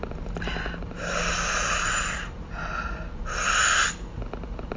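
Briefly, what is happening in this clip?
A woman's breathy, voiceless vocal sounds.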